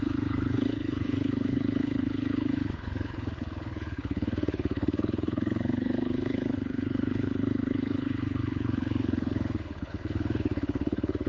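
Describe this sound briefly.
KTM dirt bike engine running steadily under throttle as the bike rides along a trail, with the engine easing off briefly a few times.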